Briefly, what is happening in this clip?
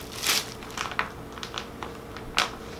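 Plastic mailer bag and packaging crinkling as it is torn open and handled.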